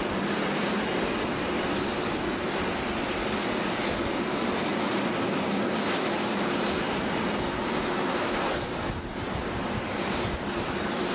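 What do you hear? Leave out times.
Boeing 747-8's GEnx jet engines running at low taxi power as the airliner rolls past.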